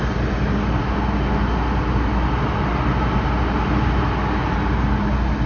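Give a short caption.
MTR M-Train electric multiple unit running through a tunnel, heard from inside the car: a steady rumble of wheels and running gear.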